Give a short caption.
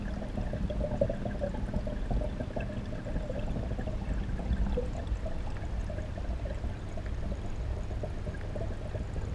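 Steady flow of water in a goldfish pond, heard through a submerged camera, with a faint steady hum beneath it.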